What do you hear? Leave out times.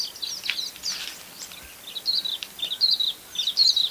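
Small birds singing in the bush, with rapid high chirping phrases.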